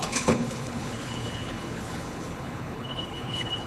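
Underground subway platform ambience: a steady low rumble with a thin high whine that comes and goes, and a couple of sharp clicks at the start.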